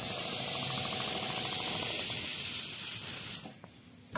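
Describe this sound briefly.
A CNC pattern sewing machine running, heard as a loud, steady high-pitched hiss with no clear stitch rhythm.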